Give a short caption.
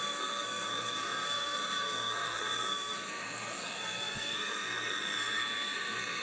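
CPS 4 CFM rotary vacuum pump running steadily, pulling a mini-split line set down to a deep vacuum of around 170 microns.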